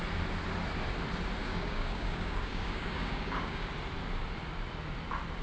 Sec., Wenxing Rd., Zhubei City - Walking on the road
Walking on the road, Traffic sound, sound of the birds
7 May 2017, 15:34